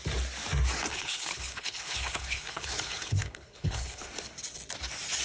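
Paper rustling and light handling as a printed art sheet is pressed into photo corners on an album page, with a few soft bumps of hands against the album.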